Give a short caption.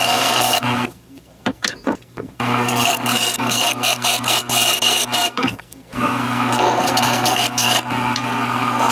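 Turning tool cutting a spinning wood handle on a wood lathe: a steady scraping hiss with the lathe motor humming underneath. It comes in several short takes that break off abruptly into near silence.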